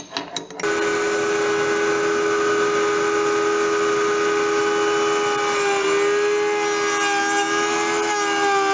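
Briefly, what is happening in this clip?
A few light clicks as the router bit is tightened with a wrench.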